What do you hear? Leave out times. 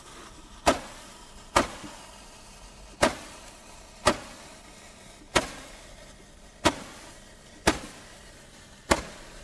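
Hand-held 20-shot Roman candle firing its stars one after another.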